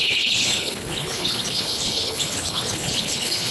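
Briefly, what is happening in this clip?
Birds chirping and twittering over a steady outdoor hiss.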